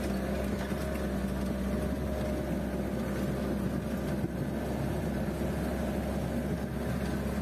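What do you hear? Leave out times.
Heavy diesel machinery running at a riverbed sand-loading site.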